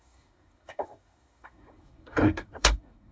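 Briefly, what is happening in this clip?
Wooden cupboard doors being refitted on their metal hinges and shut.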